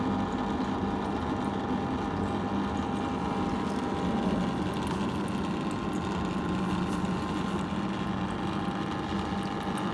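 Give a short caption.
Dolphin H-500 hang-on-back aquarium power filter running: a steady motor hum, with water pouring from its outflow into the tank.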